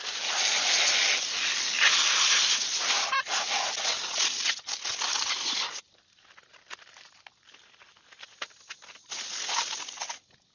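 Garden hose spray nozzle jetting water onto a deer skull and a stone slab: a loud, steady hiss for about six seconds, then quieter spattering and dripping, then a second short burst of spray about nine and a half seconds in.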